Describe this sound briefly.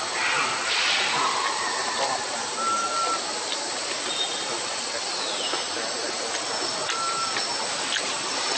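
Forest ambience: a steady high insect-like hiss, with a few short whistled notes and one short falling chirp.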